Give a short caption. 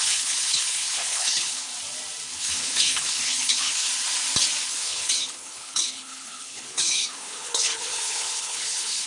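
Shredded palm heart sizzling in hot oil in a wok while it is stirred and tossed with a spatula, the spatula clicking and scraping against the pan.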